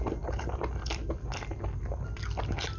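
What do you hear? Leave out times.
A person chewing spoonfuls of rice, with many small, irregular wet mouth clicks and lip smacks picked up close to the microphone.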